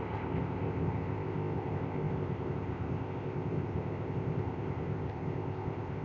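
Steady low background hum with a hiss, and a brief soft rustle near the end.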